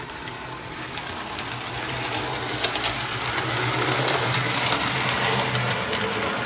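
OO gauge model tube train with a Tenshodo motor bogie running along the layout track: a small electric motor's whir and hum with wheels rattling on the rails. It grows louder and fades again as the train passes, with a few sharp clicks about two and a half seconds in. It runs a little rough on a motor that needs oil and running in.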